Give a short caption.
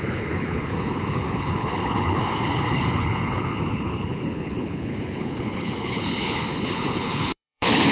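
Ocean surf washing up on a beach, a steady rushing noise with wind buffeting the microphone.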